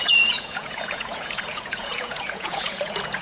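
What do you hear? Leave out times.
Small songbirds calling.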